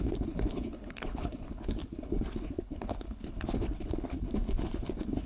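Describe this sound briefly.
Motobecane Fantom Cross gravel bike rattling and clattering over rock ledge and loose gravel, with tyre crunch and a dense, irregular run of knocks as the bike and its seatpost-mounted camera are jolted.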